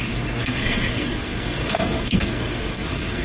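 Light clicks and taps of hands opening a 3D printer's enclosure and lifting a plastic print off the build plate: a single soft click under a second in, then a quick cluster of sharper clicks around two seconds in. A faint steady hum runs underneath.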